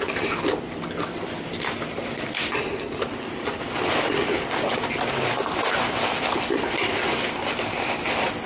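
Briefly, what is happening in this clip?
Close-up eating sounds of fried chicken: soft chewing and mouth smacks with a few sharp clicks, and the crinkle of a paper napkin being handled.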